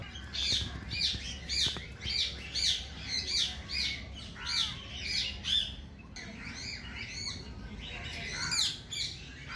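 Palm squirrel giving its repeated high chirping call, about two chirps a second, breaking off around six seconds in and starting again near the end.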